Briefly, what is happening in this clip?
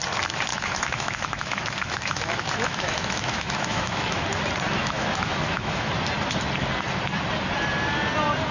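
Spectators talking and murmuring.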